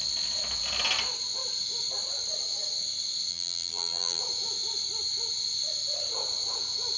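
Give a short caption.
A steady, high-pitched insect drone with many short animal calls over it throughout.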